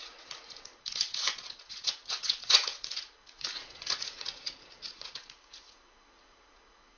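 Foil wrapper of a trading-card pack being torn open and crinkled by hand: irregular sharp crackles and rustles for about six seconds, then they stop.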